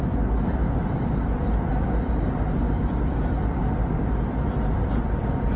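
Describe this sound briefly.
Steady cabin noise of an Airbus A320neo in flight at altitude, heard inside the cabin by the engine: an even, heavy rumble of the jet engine and airflow with a faint steady tone above it.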